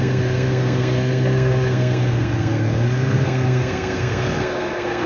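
Snowmobile engine running steadily at a moderate pace. It eases off about four seconds in, then picks back up.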